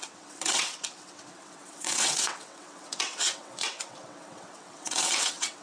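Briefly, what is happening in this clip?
Kitchen knife mincing half an onion on a plastic cutting board: irregular clusters of quick chopping strokes with short pauses between them.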